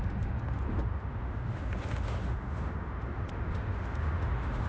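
Wood campfire burning in a metal fire bowl, crackling with scattered small pops over a steady low rumble, and one sharp loud pop near the end.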